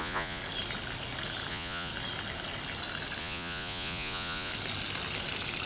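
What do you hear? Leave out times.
Water running steadily out of the open end of a garden hose onto the grass, a continuous spraying, splashing hiss.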